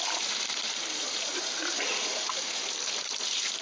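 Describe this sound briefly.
Water from a garden hose running and splashing irregularly onto wet, muddy ground and against a baby elephant's trunk as she drinks and plays in the stream.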